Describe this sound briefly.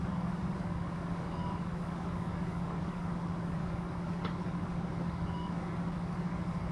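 Steady low hum of a city bus idling while it stands still, heard from inside the cabin.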